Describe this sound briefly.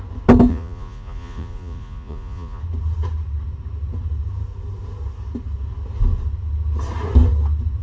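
Scattered soft bumps and scuffs from newborn kittens shifting as they nurse against their mother on a fleece blanket, over a steady low rumble.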